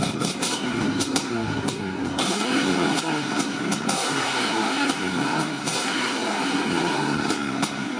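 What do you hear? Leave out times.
Suzuki LT500R's 500cc single-cylinder two-stroke engine with an FMF Fatty expansion-chamber pipe, revved again and again at standstill, its pitch climbing and falling with each throttle blip over a crackling exhaust.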